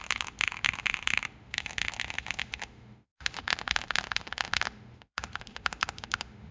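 Typing on a CannonKeys Vicious40 40% keyboard with a CNC aluminium case, in quick runs of key clacks, with the tape mod applied. The typing comes in several stretches, broken twice by abrupt silent cuts.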